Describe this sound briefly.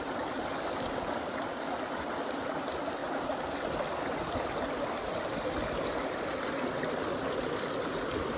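Small woodland stream running over rocks.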